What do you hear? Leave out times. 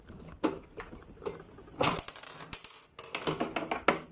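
Irregular clicking, tapping and light knocking of small parts and a screwdriver being handled and fitted on a gun, in scattered clusters with pauses between.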